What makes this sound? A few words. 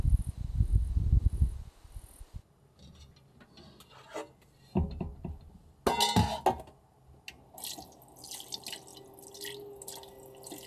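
sink tap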